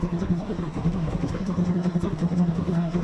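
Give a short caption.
Narrow-gauge steam train crossing a stone viaduct.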